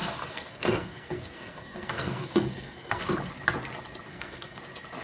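Wooden spatula stirring curry sauce with lamb chops in an aluminium pot: irregular wet squelches and light knocks and scrapes against the pot.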